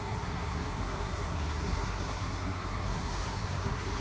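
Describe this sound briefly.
GMC bucket truck's engine running steadily with a low hum, driving the hydraulics while the boom is raised and swung, with a few faint short hisses.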